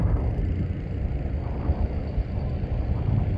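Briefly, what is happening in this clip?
Wind buffeting the microphone: a low, uneven rumble that swells and falls in gusts.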